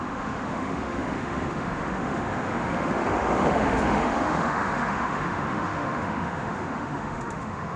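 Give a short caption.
Road traffic: cars passing one after another, their tyre and engine noise swelling up and fading away.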